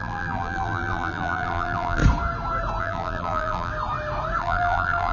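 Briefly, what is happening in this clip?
Fire engine siren.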